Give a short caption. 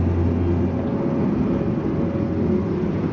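Bobcat 337 mini excavator's diesel engine running steadily with a deep low hum while the machine works the dirt.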